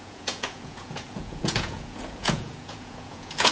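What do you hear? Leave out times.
A string of irregular clicks and knocks.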